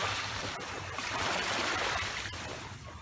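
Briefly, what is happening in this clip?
Small waves lapping and washing over a pebble beach.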